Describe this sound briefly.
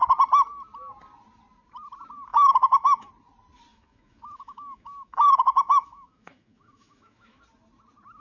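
Local zebra dove (perkutut lokal) calling vigorously.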